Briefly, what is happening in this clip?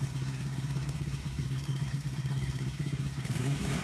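Honda Fame step-through's Tiger engine, a small horizontal single-cylinder, idling steadily.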